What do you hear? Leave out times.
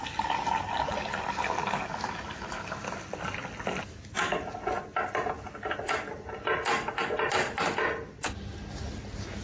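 Kitchen handling sounds: crinkling and short clicks as food and glasses are handled.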